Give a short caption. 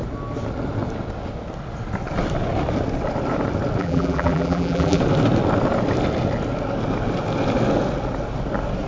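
Longboard wheels rolling over a paved path, a steady rumble with wind on the microphone.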